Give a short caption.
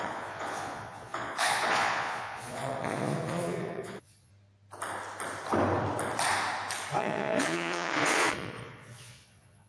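Table tennis rallies: the celluloid-type ball clicks off paddles and bounces on the table in quick runs, with short breaks between points.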